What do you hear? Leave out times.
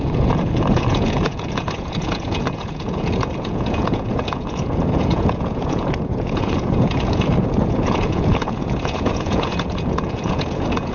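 Mountain bike descending a rocky gravel trail.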